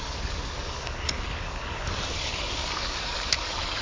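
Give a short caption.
Steady rushing of water from a pond's fountain aerator spray, a constant even noise.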